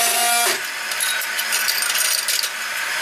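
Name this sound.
hydraulic press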